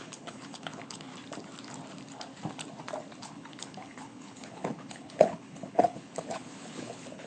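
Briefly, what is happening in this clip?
A dog gnawing and chewing on a raw beef rib bone: irregular clicks and crunches of teeth on bone and meat, a few much louder than the rest.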